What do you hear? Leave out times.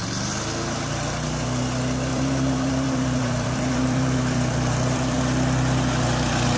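Small petrol lawn-mower engine on a remote-controlled mower running steadily.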